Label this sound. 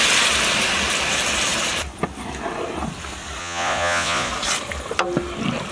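pouring liquid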